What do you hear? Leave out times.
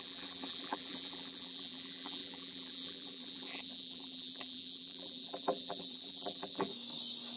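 Steady chorus of crickets.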